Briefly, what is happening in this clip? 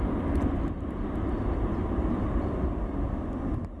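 Jet engines of a four-engined Boeing 747 at climb power as it passes low overhead just after take-off.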